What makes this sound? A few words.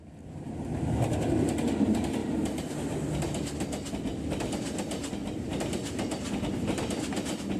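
passenger train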